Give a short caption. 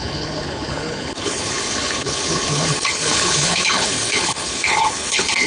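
Ingredients sizzling as they fry in hot oil in an aluminium cooking pot.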